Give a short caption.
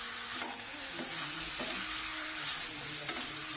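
Chunks of pork sizzling as they fry in oil in a pan, stirred with a spoon that clicks against the pan now and then. The sizzle is steady.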